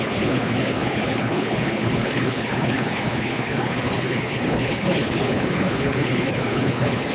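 Steady background hiss and hum of a pet shop with faint, indistinct voices in the distance.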